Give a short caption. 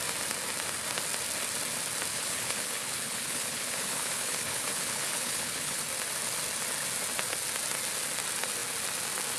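Three Hot Fireworks Pyro Torch sparkling torches burning together, a steady sizzling hiss as they spray silver sparks.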